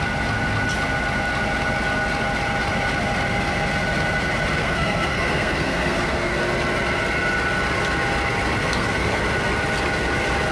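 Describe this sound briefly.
A WDM-3A diesel-electric locomotive's ALCO 251 16-cylinder engine running hard as it pulls the train away and passes close by, a dense engine sound with steady whining tones.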